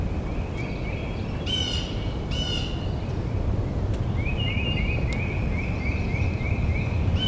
A small forest during the spring in Missouri. Some birds are singing. Sound recorded by a MS setup Schoeps CCM41+CCM8 Sound Devices 788T recorder with CL8 MS is encoded in STEREO Left-Right recorded in may 2013 in Missouri, USA.
MO, USA, 7 May